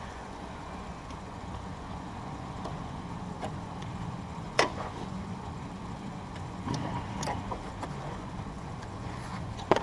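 Two sharp clicks about five seconds apart, with softer rustling and handling noises between, from gear being unfastened on a motorcycle's rear seat and luggage rack. A low steady hum runs underneath.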